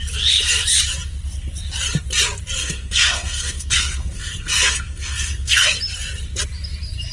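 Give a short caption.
A cow being milked by hand.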